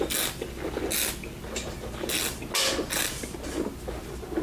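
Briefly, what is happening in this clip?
Wine being sipped and slurped in the mouth at a tasting: a series of short sucking slurps as air is drawn through the wine.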